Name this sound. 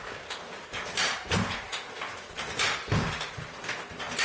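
carpet stretcher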